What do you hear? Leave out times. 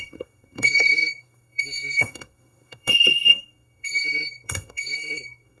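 Turn-signal beeper of a 125 cc ATV's added indicator system, sounding in time with the flasher.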